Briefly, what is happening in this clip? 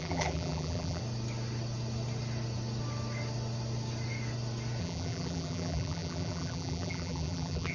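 Crystal microdermabrasion machine's pump running with a steady low hum while the suction handpiece is worked over the skin.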